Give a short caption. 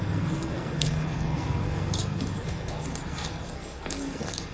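Eating rice and fish curry by hand: fingers squishing and mixing the rice on plastic plates, and chewing. Soft wet squishes and scattered small clicks sound over a low steady hum.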